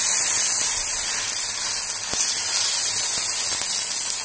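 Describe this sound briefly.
Thick corn dosa batter sizzling steadily on a hot iron dosa griddle while it is patted out flat by hand.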